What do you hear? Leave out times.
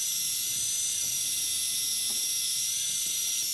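Small electric fishing reel whining steadily as its motor winds in line against a hooked hairtail.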